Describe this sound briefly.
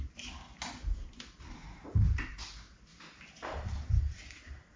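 Handling noise from a Texas Power Paddle Remora's plastic handheld remote being fitted into its mounting clip: irregular knocks and small clicks.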